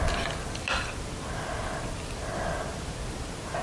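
A metal spoon clinks once, sharply, against a glass mixing bowl about a second in, amid soft scraping of the spoon through a raw ground beef and rice filling being scooped into bell peppers.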